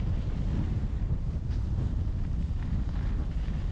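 Wind buffeting the microphone of a skier moving down the slope: a steady, loud low rumble with a rushing hiss over it.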